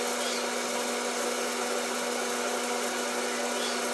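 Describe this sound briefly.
Death Star hot-air popcorn maker running: its fan motor blows hot air with a steady hum and a held tone. A few faint ticks sound now and then.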